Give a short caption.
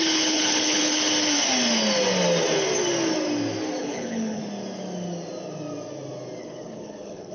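A 1984 Hoover Compact S3196 cylinder vacuum cleaner switched on for its first run in years: the motor spins up quickly to a steady whine, its pitch wavering up and down several times.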